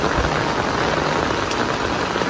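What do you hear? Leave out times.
Heavy rain falling steadily, a continuous hiss with no other distinct sounds.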